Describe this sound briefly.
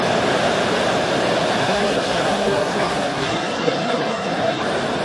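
Ocean surf, a steady rushing wash of breaking waves.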